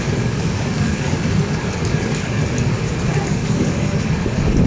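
Heavy rain hissing, mixed with the low rumble of an LHB passenger train as it departs. The rumble swells near the end.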